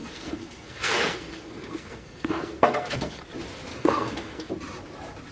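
Wood-lathe tool rest being moved along the bed and re-locked while the lathe is stopped: a short scraping slide about a second in, then several metal clunks and knocks.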